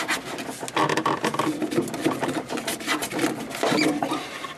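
Scraping, rustling and small clicks of hands working a boiler's condensate trap loose at its compression nut and sliding it down, with one sharper click about four seconds in.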